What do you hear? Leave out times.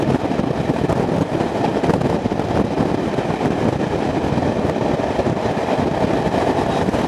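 Steam-hauled train of coaches behind BR Standard 2-6-4T tank locomotive 80079 running along, heard from an open carriage window as a steady, dense rumble.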